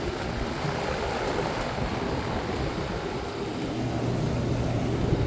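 Ruud Achiever 10 central air-conditioner condenser running: a steady rush of air from its top fan over a low, even compressor hum. The unit is working normally.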